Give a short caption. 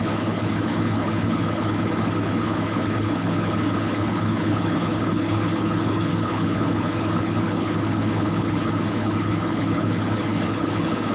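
Steady mechanical hum with an even rushing noise, unchanging throughout.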